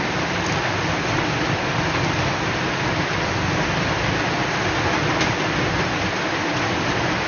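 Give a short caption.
A steady, even hiss throughout, with a few faint sharp clicks of a spoon and fork against a plate.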